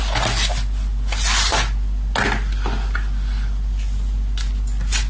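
Light handling noises: a few short rustles and clicks as a toy cat coin bank is picked up, moved and set down on a desk, the sharpest click about two seconds in, then a couple of fainter ticks. A steady low hum runs underneath.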